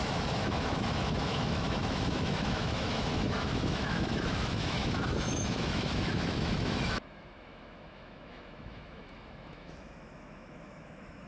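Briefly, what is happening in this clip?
Freight train rolling past.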